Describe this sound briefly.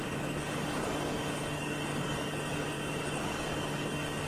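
Skywalker FPV model plane's electric motor and propeller running at steady cruise throttle, heard from the onboard camera as a constant drone with a steady rush of air noise beneath it.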